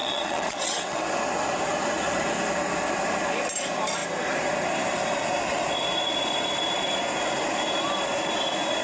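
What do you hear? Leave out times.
Steady busy street din with crowd chatter, and now and then the clink of a metal spatula on a large flat steel griddle.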